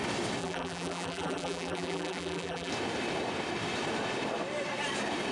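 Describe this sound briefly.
Indian Railways express of LHB passenger coaches rolling past at speed.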